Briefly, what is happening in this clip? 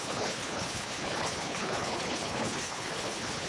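Waste-sorting line running: conveyor belts and sorting machines give a steady, dense rattle and clatter as waste moves along the lines.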